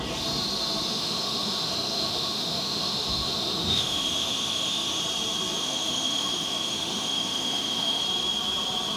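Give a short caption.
Steam locomotive Flying Scotsman, an LNER A3 Pacific, standing at the platform and blowing off steam.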